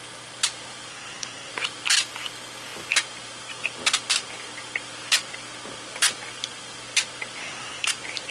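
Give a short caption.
Small finger-pump mist sprayer of Brutus Monroe Surface ink spritzing onto tiles.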